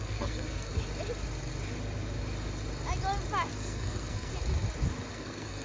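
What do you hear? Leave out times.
A few short, high children's calls while they play on a snowbank.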